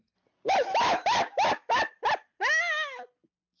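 A woman laughing loudly into a microphone: about six quick high-pitched bursts, then one longer, wavering laugh near the end.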